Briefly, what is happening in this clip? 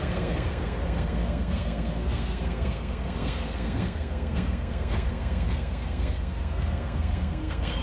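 Freight train of Tropicana insulated juice boxcars rolling past close by: a steady low rumble of steel wheels on rail, with clicks as the wheels cross rail joints.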